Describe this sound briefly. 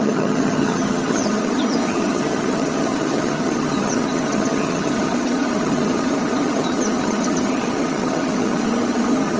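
Game-drive vehicle's engine idling steadily. Short, faint, high bird chirps come and go over it.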